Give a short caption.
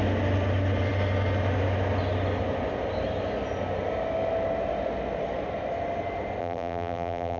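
Class 43 High Speed Train power cars running at speed, their diesel engines giving a steady low drone over wheel-on-rail noise.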